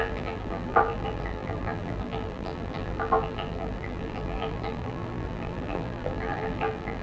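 Irregular light tapping and clicking, several taps a second with uneven gaps, from great tits pecking at the branches of a small tree.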